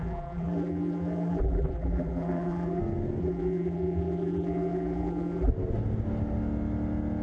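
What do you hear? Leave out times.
Chevrolet Camaro engine heard from inside the cabin, driven hard on a race track. Its pitch climbs under acceleration and drops suddenly several times, as at gear changes.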